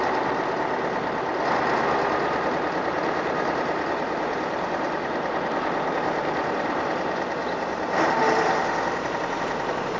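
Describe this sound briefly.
Volvo truck driving, heard from inside the cab: a steady engine drone mixed with road noise, swelling briefly a few times.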